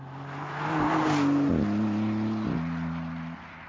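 Maserati MC20's twin-turbo V6 accelerating hard as the car drives past. It is loudest about half a second in as it goes by. Two quick upshifts drop the engine note about one and a half and two and a half seconds in, and the sound fades as the car moves away.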